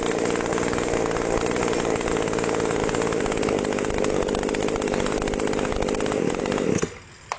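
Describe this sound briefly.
A Shingu 323 32cc two-stroke chainsaw running. After a last fall and rise in pitch it holds a steady speed.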